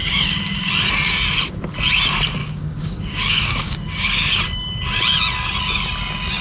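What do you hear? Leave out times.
Axial SCX24 1/24-scale RC crawler's small electric motor and gear drivetrain whining in spurts as it crawls up a rock.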